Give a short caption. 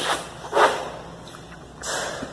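Irregular footsteps and knocks mixed with rustling handling noise.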